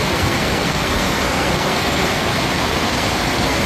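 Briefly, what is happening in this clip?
Steady rain with distant rolling thunder.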